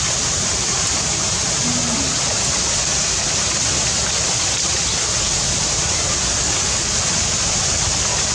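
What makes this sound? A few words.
ambient noise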